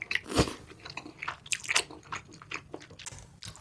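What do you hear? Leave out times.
Close-miked eating: long wet slurps of spicy cream fire noodles, with chewing in between.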